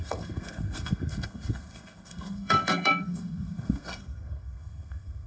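Knocks and clicks of objects being handled, with a quick run of loud ringing clinks about two and a half seconds in.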